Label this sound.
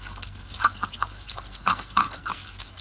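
chicken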